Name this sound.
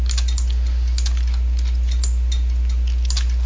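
computer keyboard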